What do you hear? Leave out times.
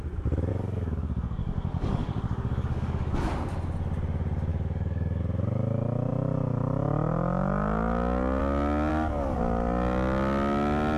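Kawasaki Z650's 649 cc parallel-twin engine making a full-throttle run from a standstill. After a few throttle blips at idle it launches, and its note climbs steeply in each gear and drops sharply at every upshift. The rises get longer and flatter in the higher gears as it nears top speed.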